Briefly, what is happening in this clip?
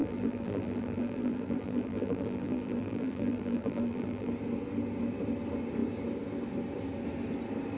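Motorised rotary oil mill grinding sesame seeds, a pestle turning in the drum with a steady machine hum and low grinding rumble that does not change.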